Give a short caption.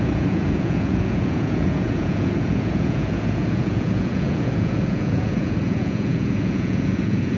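Several go-kart engines running together in a steady drone as a queue of karts pulls away.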